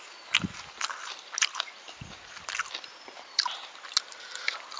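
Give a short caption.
A person eating rice and pork curry by hand close to the microphone: wet chewing and lip-smacking clicks throughout.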